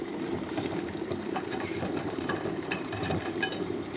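A steady low mechanical hum, like a small motor or fan running, with scattered light clicks.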